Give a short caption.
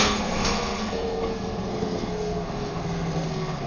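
City bus running, heard from inside.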